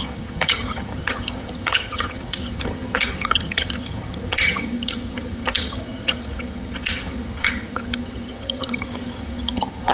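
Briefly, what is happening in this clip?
Close-miked crunching and chewing of a hard, brittle piece of clay.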